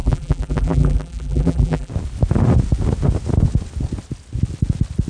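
Irregular low thuds and rumbling, with a few sharp clicks, from wind and handling knocking on the microphone. A quick run of thumps comes about four seconds in.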